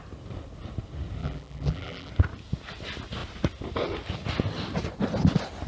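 Stylus riding the opening grooves of a 1967 lacquer acetate disc: faint surface noise with irregular crackles and pops, a few of them louder, the loudest near the end.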